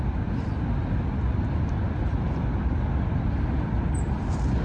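Strong wind buffeting the microphone: a steady low rumble of wind noise.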